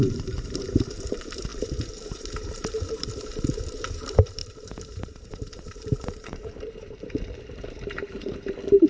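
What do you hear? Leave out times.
Underwater ambience during a freedive: a muffled wash of water with constant fine crackling and a steady low hum.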